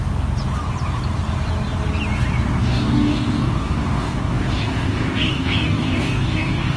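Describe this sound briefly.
Birds chirping in short scattered calls over a steady low outdoor rumble.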